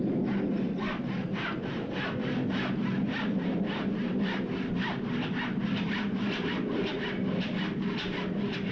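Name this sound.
handsaw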